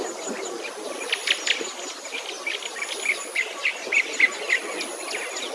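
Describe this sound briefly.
Nature ambience.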